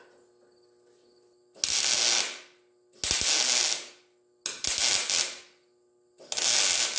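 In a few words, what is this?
welder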